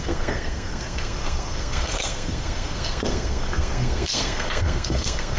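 Steady high chirring of crickets, with scattered sharp clicks and knocks; the sharpest comes about four seconds in.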